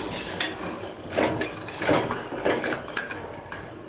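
Wooden spatula scraping and knocking against an aluminium pot in a few separate strokes, stirring lumps of jaggery in water to dissolve them into syrup.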